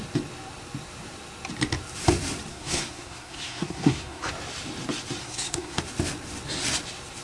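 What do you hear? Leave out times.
Small plastic Lego bricks being handled and pressed together: irregular light clicks and clatter, with a handful of sharper snaps as pieces lock into place.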